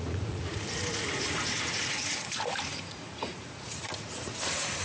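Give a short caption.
Kayak paddle strokes: water splashing and dripping off the paddle blade, with a few sharp clicks or knocks.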